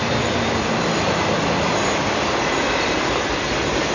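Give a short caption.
Intermodal freight train of highway trailers on flatcars rolling past, its wheels making a steady rumble on the rails.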